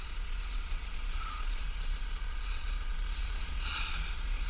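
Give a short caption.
Enduro dirt bike engine running while riding a muddy trail, over a heavy low rumble, the engine note swelling and easing with the throttle.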